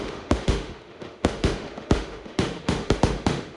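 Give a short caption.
Redwire 'Redhead Willow' firework cake firing.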